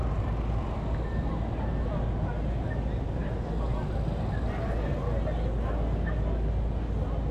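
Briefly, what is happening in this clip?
Busy city street ambience: overlapping chatter of passers-by in a dense crowd over a steady low rumble of traffic.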